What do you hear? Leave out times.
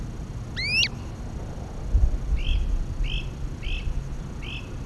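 A songbird calling.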